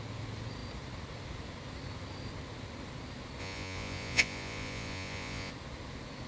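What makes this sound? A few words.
ambience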